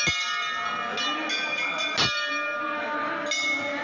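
Metal temple bells struck repeatedly, about once a second, their ringing tones overlapping and sustained; the loudest strike comes about halfway through.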